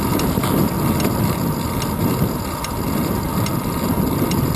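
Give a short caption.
Wind buffeting the microphone of a handlebar-mounted GoPro Hero 2 on a moving bicycle: a loud, low, steady rushing noise that swells and eases.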